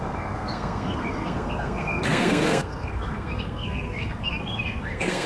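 Small birds chirping over a steady outdoor background of distant noise, broken twice by a short loud rush of noise, about two seconds in and near the end.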